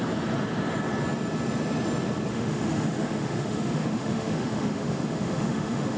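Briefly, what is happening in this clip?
Steady engine drone heard inside the cabin of a small aircraft in flight.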